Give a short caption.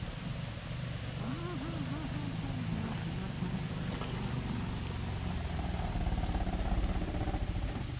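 Maruti Suzuki Omni van's small three-cylinder petrol engine pulling under load as the van climbs a rocky, muddy track.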